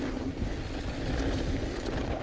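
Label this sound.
mountain bike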